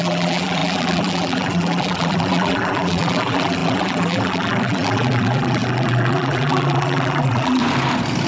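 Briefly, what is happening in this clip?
Monster truck's large engine running and being revved, its pitch rising and falling.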